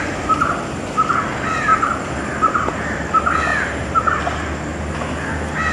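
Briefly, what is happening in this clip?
Birds calling.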